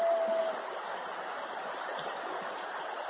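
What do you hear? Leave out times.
Steady rush of river water running over shallow rocky rapids.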